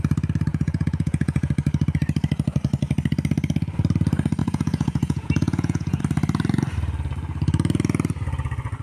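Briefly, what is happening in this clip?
Motorcycle engine running under load as it climbs a rough, rocky dirt track. The throttle is opened and eased off again and again, so the engine note surges and drops in bursts.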